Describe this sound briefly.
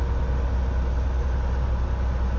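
Volvo VNL 760 semi truck under way: a steady engine drone with road noise.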